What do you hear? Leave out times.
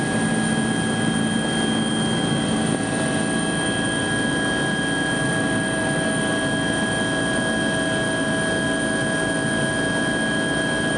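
Helicopter cabin noise heard from inside the aircraft: a steady drone of engine and rotor with several steady high-pitched whines running through it, unchanging throughout.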